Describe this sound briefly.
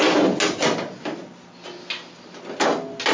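Sheet-steel firewall half from a 1935 Ford truck being wrestled out of a car's cowl by hand, scraping and clunking against the surrounding metal in a run of irregular knocks and scrapes.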